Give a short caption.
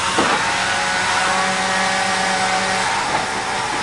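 Electric motors of a homemade six-axis motion-control camera rig running as they drive the camera along its axes: a steady hiss with several whining tones that start, stop and shift in pitch.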